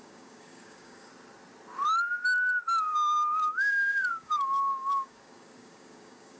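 Someone whistling a short phrase of a few held notes for about three seconds, starting a little before the middle: a glide up into the first note, a slightly lower note, a higher one, then a lower one to finish. A steady low hum runs underneath.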